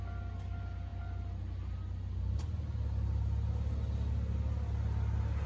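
Low engine and road rumble heard inside a car's cabin as the car waits at the level crossing and then moves off. There is a sharp click about two seconds in, after which the rumble grows louder as the car pulls away.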